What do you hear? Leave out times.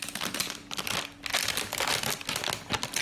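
Crinkling and crackling of a toy ball's wrapper as it is peeled open by hand, in irregular bursts.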